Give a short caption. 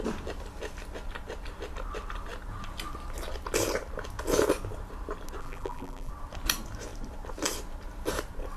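Close-up eating sounds: crunchy bites into crispy fried pork, with chewing and irregular crisp crackles throughout.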